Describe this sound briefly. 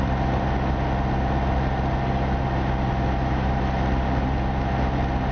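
Cessna 172P's four-cylinder Lycoming engine and propeller running steadily on approach to landing. It is heard as an even, loud drone inside the small cabin.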